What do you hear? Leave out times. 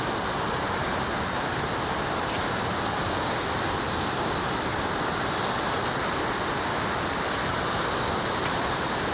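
Steady wash of ocean surf, with wind on the microphone.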